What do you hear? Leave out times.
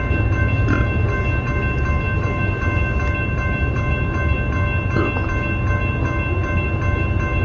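Railroad crossing signal bell ringing steadily over a low rumble.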